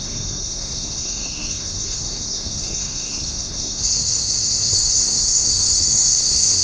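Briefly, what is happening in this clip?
Steady, high-pitched chorus of night insects in tropical rainforest.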